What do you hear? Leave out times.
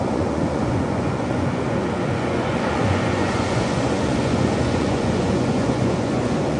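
Ocean surf breaking and washing up a flat sandy beach.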